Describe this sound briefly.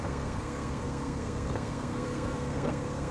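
Quad (ATV) engine running steadily while riding along a dirt trail, heard close up from the machine being ridden.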